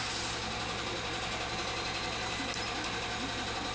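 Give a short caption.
Small clicks and scrapes of a tool and fingers picking broken display fragments and old adhesive off a smartphone's metal midframe.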